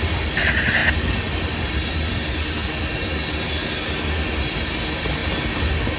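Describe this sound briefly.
Freight train of tank cars rolling past on the rails.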